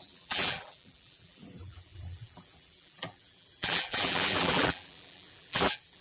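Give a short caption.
Blasts of compressed air blowing A/C flush solvent out of an automotive air-conditioning line. There are four short bursts.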